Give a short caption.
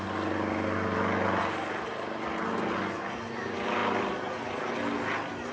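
A single-engine propeller aerobatic plane flying a display overhead.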